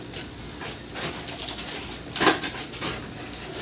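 Soft, faint breathy vocal sounds from a person over quiet room noise, with one brief breathy sound about two and a half seconds in.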